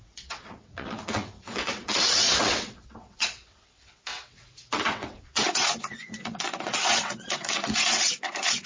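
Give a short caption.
A cordless drill backs screws out of a portable air conditioner's plastic casing in short runs. Many small clicks, taps and rattles of metal screws and the tool being handled and set down on a wooden table come between the runs.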